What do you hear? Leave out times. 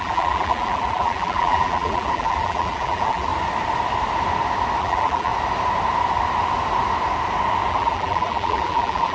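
Cabin running noise of an SMRT C151A metro train travelling at a steady speed: a constant rush of wheels on rail with a steady mid-pitched tone over it. The pitch and loudness stay even, with no speeding up or braking.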